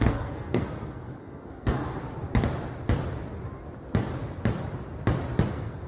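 A fireworks display: about ten heavy, sharp bangs at uneven spacing, roughly one every half second to a second, over an unbroken crackle and rumble of further explosions.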